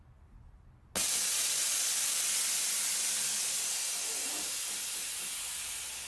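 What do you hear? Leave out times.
Air-ride suspension dumping air to lower the truck.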